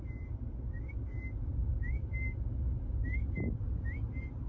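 Puppy whimpering in short high whines, each a quick rising note followed by a short held one, about once a second, over the low rumble of a car. A brief low thump comes a little past halfway.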